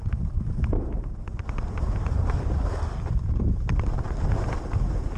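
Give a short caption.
Wind buffeting the camera microphone while skiing downhill at speed.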